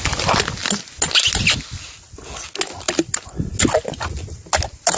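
Metal ice scoop knocking and scraping in a frozen-over ice-fishing hole, clearing out broken ice: a run of irregular sharp clinks and crunches of ice shards.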